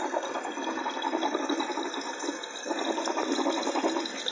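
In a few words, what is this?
water tap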